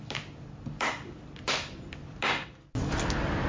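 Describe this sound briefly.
Kitchen knife chopping a block of dark chocolate on a plastic cutting board: about five sharp knocks of the blade on the board.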